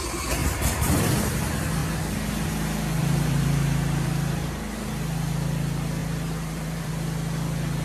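John Deere S180 riding mower engine cranking and catching, then running steadily, with a brief dip about four and a half seconds in.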